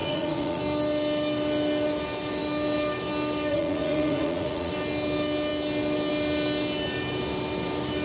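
CNC router spindle running with a steady whine while its end mill cuts into a block of wood, the cutting adding a rough hiss over the tone.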